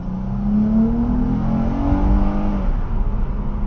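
Chrysler 300's 3.6-litre Pentastar V6, fitted with an AirAid cold air intake and throttle body spacer, accelerating under load, its engine note climbing in pitch and then easing off about three seconds in. The added intake sound is the difference that is definitely heard.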